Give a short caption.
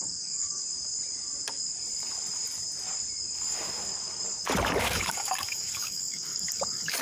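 Steady high-pitched drone of a rainforest insect chorus.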